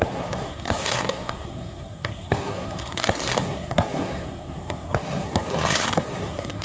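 Firecrackers going off: a string of sharp bangs at irregular spacing, about one a second, over a steady noisy background with brief stretches of hiss.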